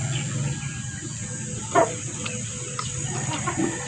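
Chickens clucking softly, with one short sharp sound about two seconds in and a few fainter ones near the end, over a steady high hiss.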